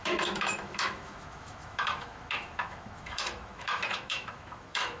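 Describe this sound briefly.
Sharp metallic clinks and clicks of a box wrench being fitted and turned on an engine's oil drain plug, dozens of them at irregular intervals.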